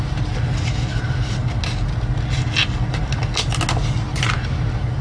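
Steady low hum of room noise with a few light clicks and taps, the clearest about three and a half seconds in.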